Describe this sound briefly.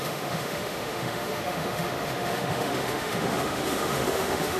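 A tractor engine runs steadily with a constant hum.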